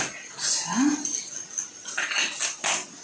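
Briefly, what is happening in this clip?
A handheld salt mill grinding Himalayan salt, giving a series of short, irregular clicks as it is twisted.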